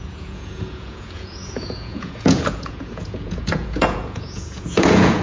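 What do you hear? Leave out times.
Plastic toiletry bottles knocking and clattering on a wooden dressing table as a baby monkey clambers among them: two separate knocks.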